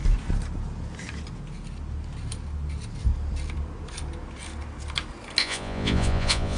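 Small clicks and light rattles of an airsoft M4's barrel and delta ring parts being handled and worked by hand. The clicks are sparse at first and come thicker toward the end.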